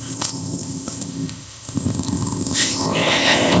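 A small dog growling low, faint at first and building over the second half: dogs squabbling.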